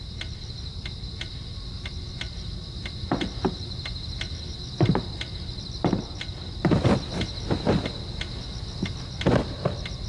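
Crickets chirping steadily in a continuous trill, with a few soft, irregular knocks and clicks scattered through it.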